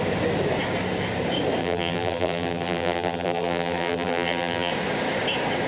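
Interior running sound of a JR Hokkaido KiHa 40 diesel railcar: its N-DMF13HZI diesel engine running steadily, mixed with the rolling noise of the wheels on the rails.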